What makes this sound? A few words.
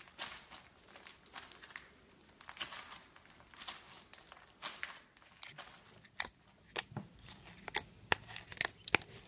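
foam beads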